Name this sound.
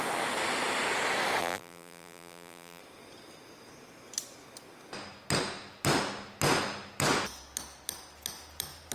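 hammer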